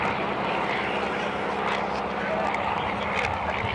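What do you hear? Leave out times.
Piston engines and propellers of two Auster light aircraft, an AOP.6 and a T7, flying past overhead in a steady drone.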